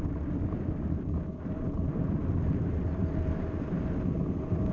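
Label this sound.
mountain bike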